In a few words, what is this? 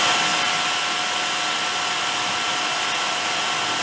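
hiss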